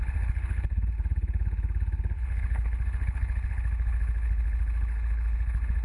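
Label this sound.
go-kart engine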